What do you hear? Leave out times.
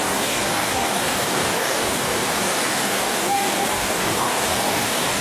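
Trümmelbach Falls' glacial meltwater rushing through a narrow rock gorge inside the mountain, a steady, dense roar of falling water echoing off the rock walls.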